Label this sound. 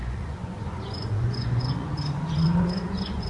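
cricket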